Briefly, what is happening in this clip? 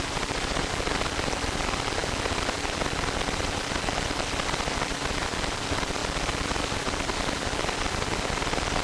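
Steady, even hiss with a faint hum underneath.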